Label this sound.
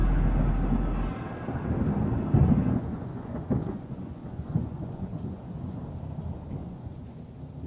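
thunder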